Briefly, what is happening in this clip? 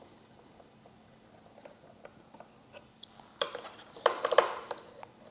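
Hand work with a 3/16 Allen key backing out the bolts that hold a motorcycle fairing's radio pocket: faint scattered clicks and scrapes of the key and bolts.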